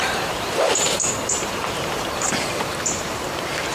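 A golf driver striking a ball off the tee, one short sharp hit about a second in. Small birds chirp faintly in brief high notes through the rest.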